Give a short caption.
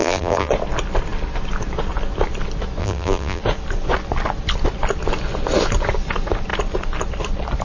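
Close-miked eating sounds of a person chewing spicy tteokbokki with flat glass noodles and Vienna sausages: a steady run of small wet clicks and smacks. A few louder, noisier bursts stand out.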